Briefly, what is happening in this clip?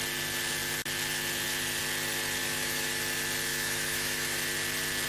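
Steady electrical mains hum of several even tones over a hiss, in an otherwise silent assembly hall during a minute of silence.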